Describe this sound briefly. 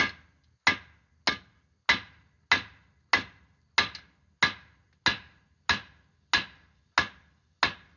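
Blacksmith's hand hammer striking red-hot high-carbon steel on an anvil, forging an adze from an old hammer.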